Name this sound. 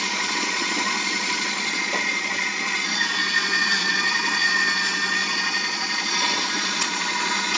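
meat grinder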